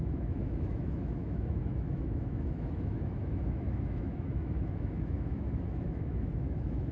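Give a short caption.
Steady low rumble inside a truck cab at motorway cruising speed: the diesel engine running under load together with tyre and road noise, with no change in pitch.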